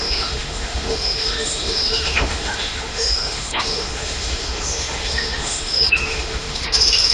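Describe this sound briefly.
Propeller of an electric narrowboat churning water in a steady low rush inside a brick canal tunnel, with a faint steady hum and scattered short, high chirp-like sounds.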